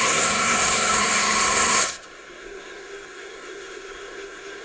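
Electric desoldering gun's vacuum pump running in one burst of about two seconds, sucking molten solder from a potentiometer's solder joints, then cutting off suddenly. A steady hiss continues underneath.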